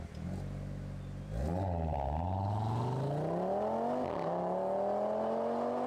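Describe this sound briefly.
Audi RS3 8V.2's turbocharged 2.5-litre five-cylinder engine through an Fi Exhaust valvetronic catback with its valves open, loud: held at high revs.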